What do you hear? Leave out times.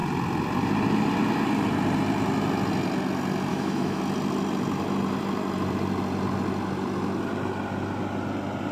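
JCB backhoe loader's diesel engine working a front loader bucket through soil.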